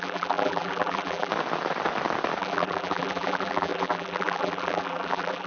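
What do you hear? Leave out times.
Heavy rain lashing down steadily, a dense, even hiss, with the drops hitting the microphone of a waterproof GoPro.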